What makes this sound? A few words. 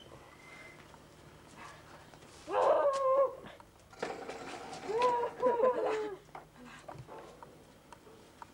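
human voice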